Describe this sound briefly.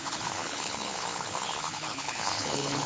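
Small homemade electric water pump running submerged in a plastic tub, its jet of water splashing steadily into the water.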